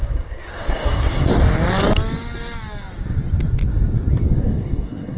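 Motor and propeller of a small radio-controlled powered paraglider whining, its pitch climbing steeply for about a second before cutting off sharply, then a fainter whine sinking away. Low wind rumble on the microphone throughout.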